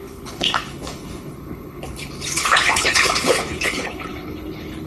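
Coconut milk poured from a carton into a blender jar: a splashing pour that runs for about two seconds in the middle, after a short click about a second in.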